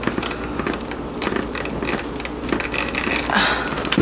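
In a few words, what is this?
fork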